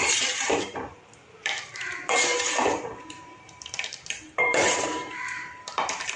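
Steel ladle stirring thick tapioca pudding in a stainless steel pot, scraping and clinking against the pot with several sharp clinks that ring briefly. It is stirred without stopping so the thickening pearls don't stick to the bottom.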